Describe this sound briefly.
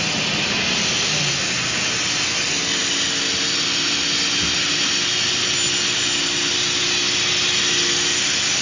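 Ride noise inside a city bus: steady road and engine noise with a high hiss. For much of the time a steady whine sits over it. Later the engine and transmission pitch rises in several repeated sweeps as the bus accelerates.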